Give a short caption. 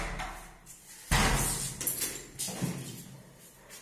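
Cordless drill-driver running in about six short bursts with pauses between.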